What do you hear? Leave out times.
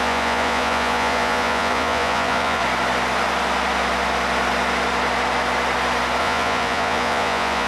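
RGH20C rail grinding car's machinery running steadily while the car stands still: an even, unbroken drone with a few constant pitched hums in it.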